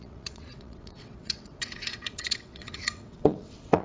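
Steel parts of a Beretta 92 pistol clicking and scraping as it is field-stripped by hand: the recoil spring and guide rod come out of the slide and the barrel is lifted free, with a few louder knocks near the end.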